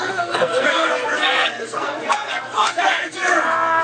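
A small crowd shouting and yelling together at close range, many voices overlapping.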